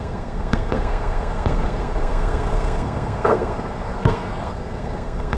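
A basketball bouncing on an outdoor court, a few separate bounces at uneven intervals, the loudest about three and a half seconds in.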